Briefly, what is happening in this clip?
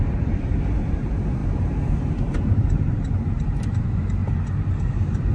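Car driving, heard from inside the cabin: a steady low rumble of engine and tyre noise.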